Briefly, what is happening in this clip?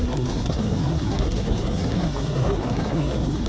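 Steady, loud engine and road noise of a vehicle on the move, heard from on board.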